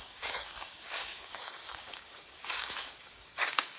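Footsteps crunching and rustling through leaf litter and undergrowth, a few irregular steps with the loudest near the end, over a steady high insect drone.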